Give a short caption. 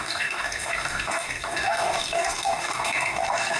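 Hot water poured in a thin stream from a gooseneck kettle onto coffee grounds in a paper-filter pour-over cone, with coffee dripping into the glass carafe below: a faint, steady trickle.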